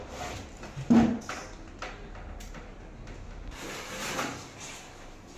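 Knocks, clicks and scraping of a Lloyd split AC's plastic indoor unit being pushed and hung onto its wall mounting plate, with one sharp loud knock about half a second in and a longer scrape a little after the middle.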